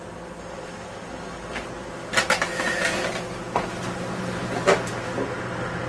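Desktop PC running in an open case: steady hum from its case fans and CPU tower-cooler fan. A few sharp clicks and knocks come about two and a half, four and five seconds in.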